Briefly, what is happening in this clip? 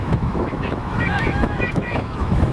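Wind buffeting the microphone, with distant players' shouts.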